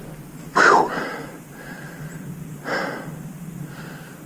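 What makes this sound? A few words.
rifle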